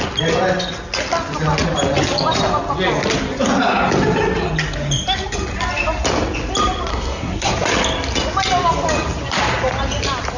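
Badminton rally: sharp racket strikes on the shuttlecock at irregular intervals, the loudest two near the end, amid players' voices.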